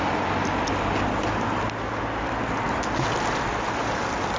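Steady road traffic noise, with a few light clicks and a small knock about three seconds in.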